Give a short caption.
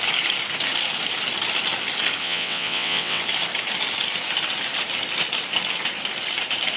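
Hailstones falling steadily and rattling on a gravel patio, plant pots and a garden table: a dense, even clatter of countless small hits.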